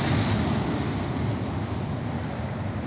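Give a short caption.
Sea surf washing and breaking over a rocky shoreline, rising and falling in several swells as waves come in, with wind buffeting the microphone.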